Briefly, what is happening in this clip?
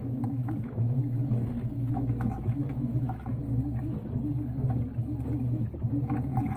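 Top-load washing machines agitating a load of towels in water. First a Brastemp Vantage basket turns with a steady motor hum and sloshing.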